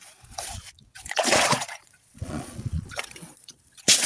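Sea water splashing in several short bursts as a freshly caught squid is hauled out of the water, the loudest splash near the end.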